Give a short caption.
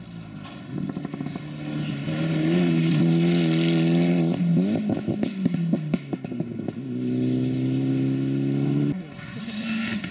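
Rally cars driven hard on a stage, engines revving up through the gears with sudden drops in pitch at each upshift, several times over as the cars pass one after another.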